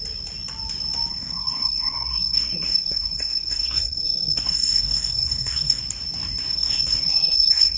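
Leaves and twigs rustling and clicking as a long bamboo pole is pushed and jiggled through a tree's foliage to poke at weaver ant nests. A steady high-pitched whine runs underneath, and there are a few faint chirps.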